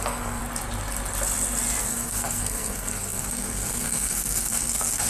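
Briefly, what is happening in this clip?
Beaten egg frying in hot oil in a pan.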